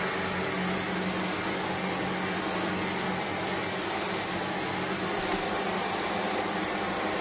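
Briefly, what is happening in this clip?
A Sebo Automatic X1 upright vacuum cleaner runs steadily while it is pushed over a rug.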